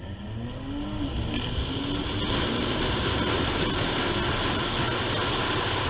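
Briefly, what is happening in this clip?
Mercedes C43 AMG's twin-turbo 3.0-litre V6 launching hard from the line and pulling up through the gears, its note rising and dropping back at each shift.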